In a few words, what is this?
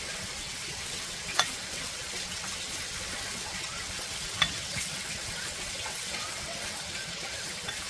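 tableware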